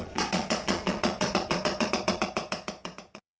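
Cling film being pulled off its roll: a rapid, even run of sharp clicks, about ten a second, that fades toward the end and then cuts off.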